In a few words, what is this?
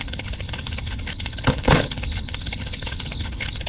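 cricket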